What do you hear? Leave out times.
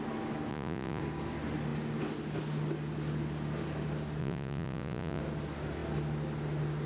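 Diesel-hauled passenger train pulling into the station: a steady low engine drone over the loud rumble of carriages rolling past.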